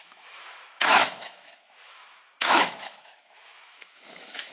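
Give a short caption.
Shotgun firing single shots.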